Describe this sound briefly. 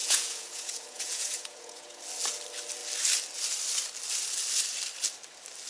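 Rustling and crunching in dry fallen leaves, with scattered sharp cracks of sticks, as someone moves about, sets down a backpack and clears sticks off the forest floor.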